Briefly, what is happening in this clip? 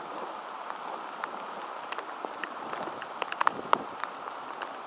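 Heavy thunderstorm downpour.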